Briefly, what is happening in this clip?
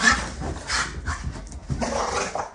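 Dogs growling in a series of rough bursts, typical of dogs play-fighting.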